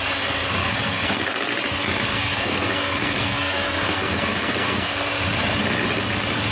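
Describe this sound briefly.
Electric hand mixer running at speed, its twin beaters whisking raw eggs in a bowl.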